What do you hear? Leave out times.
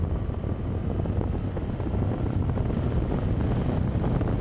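Motorcycle riding at road speed: wind buffeting the microphone over the engine running steadily.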